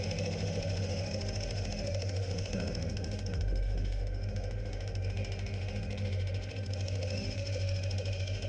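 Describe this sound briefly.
Milling machine face mill with indexable inserts cutting across a metal workpiece at about 700 rpm: a loud, steady cutting noise over the hum of the spindle, starting just as the cutter bites in. The cut is very noisy, which the machinist thinks may come from some of the insert teeth being blunt and wanting replacing.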